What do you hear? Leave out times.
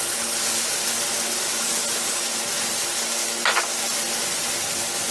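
Fine Scotch-Brite pad scrubbing back and forth along a cast-iron lathe bed's ways, a steady hissing scrape, rubbing off the oxide left after electrolysis cleaning.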